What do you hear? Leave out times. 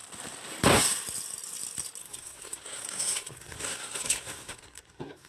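Dry chana dal (split Bengal gram) poured from a plastic bag into a metal pot, the grains rattling and hissing against the metal.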